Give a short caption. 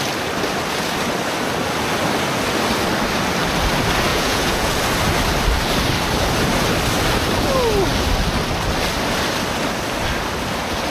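Whitewater rapids rushing loudly and steadily around a kayak running a continuous, rocky river rapid.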